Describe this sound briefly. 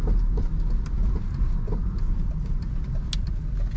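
In-cabin sound of a 1999 BMW 316i E46 on the move: its four-cylinder petrol engine running steadily under light load over a low tyre and road rumble.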